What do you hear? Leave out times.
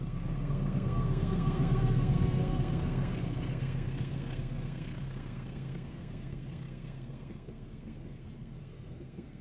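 A CC206 diesel-electric locomotive approaches with its engine rumble growing steadily louder.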